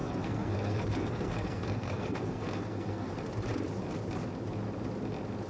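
Steady low rumble under a noisy outdoor background, with a few faint crackles.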